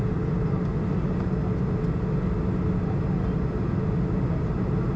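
Steady cabin noise inside an Airbus A320 airliner in flight: the jet engines' drone and rushing airflow, a constant low rumble with a faint steady hum.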